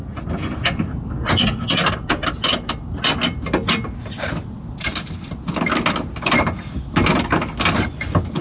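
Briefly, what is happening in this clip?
Hand ratchet clicking in quick runs of strokes, tightening the bolts of a K-member brace.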